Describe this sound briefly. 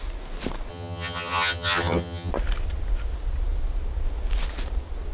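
Axe chopping into wood, splitting log rounds on a chopping block.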